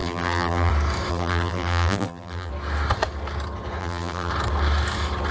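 Ground-level fireworks set off in rapid succession like landmines: a continuous deep rumble of many bursts running together with crackling, and a few sharper bangs about two and three seconds in.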